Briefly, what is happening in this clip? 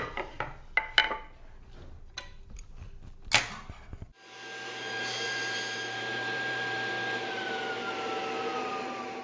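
Wood and metal handling clicks and knocks as the saw's rip fence and a red oak board are set.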